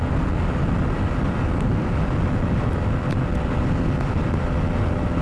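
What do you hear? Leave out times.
Aprilia RS 125's single-cylinder four-stroke engine running steadily at high revs in sixth gear at about 120 km/h, under a steady rush of wind.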